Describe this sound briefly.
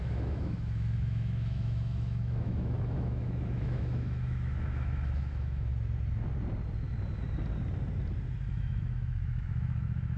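Triumph motorcycle engine running while the bike is ridden, heard from the bike itself.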